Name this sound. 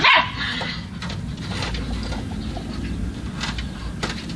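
dog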